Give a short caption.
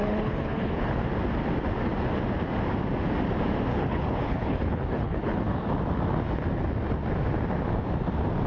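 Motorcycle at speed: a steady rush of wind over the microphone.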